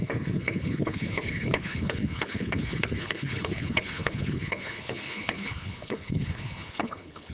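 Plastic mulch film rustling and crackling as it is unrolled by hand off a metal pipe over a raised bed: a rough rubbing noise full of irregular sharp crackles over a low rumble.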